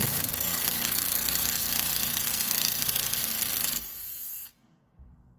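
Cordless power driver running in one loud burst of about four seconds as it backs out the T20 Torx screw holding the door panel. It drops to a quieter run for about half a second, then stops.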